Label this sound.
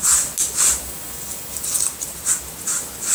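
pet brush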